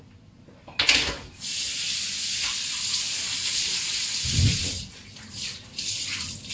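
Kitchen tap running into a sink: a splash as the water starts about half a second in, a steady rush for about three seconds, then a heavy thump and the water stops.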